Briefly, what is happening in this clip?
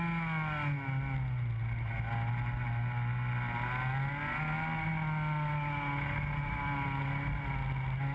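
Go-kart engine heard from on board, running hard throughout.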